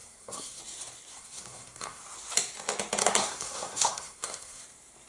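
Paper page of an instruction booklet being turned over by hand: a soft rustle and crinkle of paper, loudest for a second or two a little past the middle.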